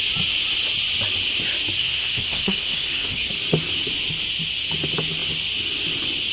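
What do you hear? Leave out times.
Cicadas singing: a steady, high, even hiss. A few short low calls and faint knocks come through it now and then.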